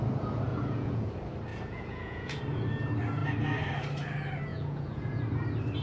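A bird calling: one drawn-out, high call from about two seconds in to about four and a half seconds in, over a steady low hum.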